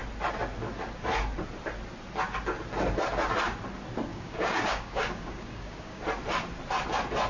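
Palette knife scraping and dabbing oil paint onto canvas in short strokes, in quick runs of several strokes with brief pauses between.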